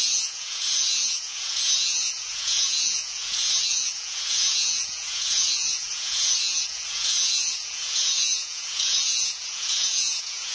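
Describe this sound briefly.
Angle grinder with an abrasive disc grinding a leaf-spring steel kukri blade.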